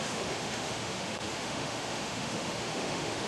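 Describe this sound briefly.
Campfire burning under a hanging kettle: a steady hiss with a few faint, sparse pops.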